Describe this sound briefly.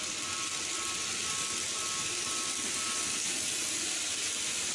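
KATO model train running on its track.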